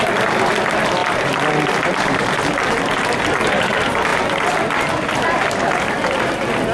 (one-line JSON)
{"title": "riola-la banda al bar-take the cage train", "latitude": "44.23", "longitude": "11.06", "altitude": "255", "timezone": "GMT+1"}